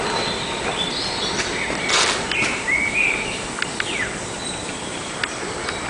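Birds chirping in the trees over a steady outdoor background hiss, with a few light footstep clicks. There is a short scuff about two seconds in, the loudest sound.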